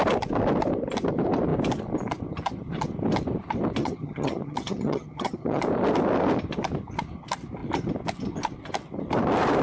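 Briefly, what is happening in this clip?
A harness horse's hooves clip-clop on an asphalt road in a steady, quick rhythm as it pulls a two-wheeled cart, over a continuous rushing noise.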